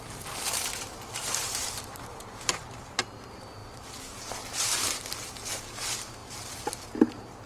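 Honeybees buzzing around an open hive, in recurring hissy swells, with several sharp clicks as a metal frame hanger is handled and set onto the hive body; the loudest clicks come near the end.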